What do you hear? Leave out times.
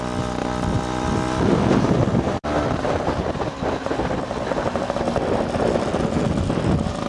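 Motor scooter and motorcycle engines running on the open road, their pitch slowly rising and falling, with abrupt changes in the engine sound several times.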